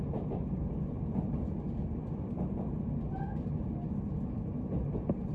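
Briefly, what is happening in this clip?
Steady rumble inside a KiHa 75 diesel railcar on the move, with a few sharp clicks.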